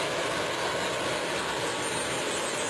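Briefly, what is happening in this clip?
Radio-controlled model helicopter flying.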